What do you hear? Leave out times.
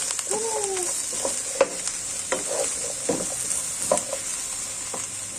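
Diced vegetables sizzling in olive oil in a frying pan, with a steady hiss, while a wooden spatula stirs them, scraping and knocking against the pan in quick strokes.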